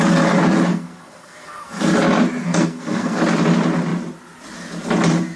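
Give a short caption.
A plastic armchair scraping and knocking on a tiled floor as a small child pushes at it.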